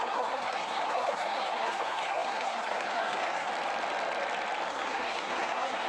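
Football stadium crowd cheering and applauding, a steady wash of noise from the stands.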